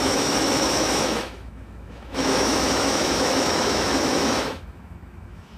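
Butane torch head on a can of butane burning with a steady hiss. It cuts out about one and a half seconds in, comes back under a second later, and stops for good near the five-second mark. This is a test firing after a part snapped inside the fitting, and the torch works.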